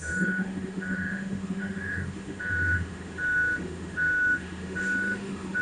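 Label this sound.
reverse alarm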